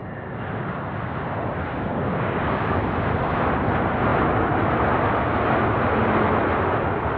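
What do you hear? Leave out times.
An airplane's engines passing close by.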